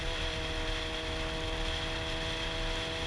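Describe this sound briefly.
Sportbike engine under way.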